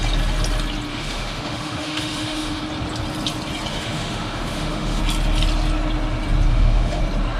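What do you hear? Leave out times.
Gasoline trickling and dripping out of an upturned leaf blower's fuel tank through a plastic funnel into a plastic gas can, the tank being drained.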